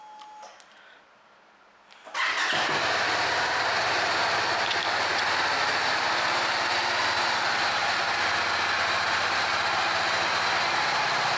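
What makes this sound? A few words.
motorcycle engine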